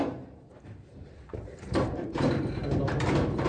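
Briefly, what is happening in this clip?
Fabric-covered office cubicle partition panels being pushed and shifted by hand.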